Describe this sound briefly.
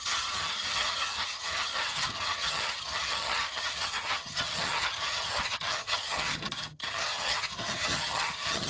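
Eskimo 8-inch hand ice auger cranked round, its blades cutting down into pond ice.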